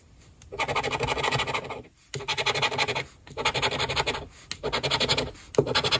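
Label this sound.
scratch-off ticket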